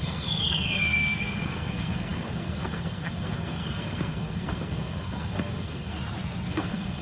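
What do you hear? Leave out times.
Steady high-pitched insect drone.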